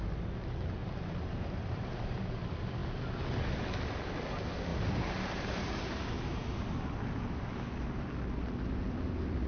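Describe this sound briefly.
Wet city street ambience: car tyres hissing on rain-soaked pavement, swelling as several vehicles pass, over a low rumble of wind on the microphone.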